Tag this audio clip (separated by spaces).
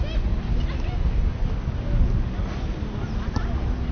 ball football soccer sport